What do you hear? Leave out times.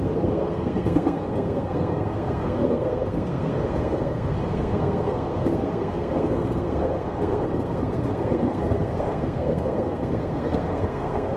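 JR Kyushu 813 series electric train running along the line, heard from inside the front of the car: a steady rumble of wheels on rail that stays even throughout.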